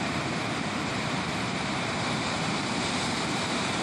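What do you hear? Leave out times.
Heavy ocean surf: large white-capped waves breaking offshore and foam washing up over the sand, heard as a steady, even rush of noise with no separate crashes standing out.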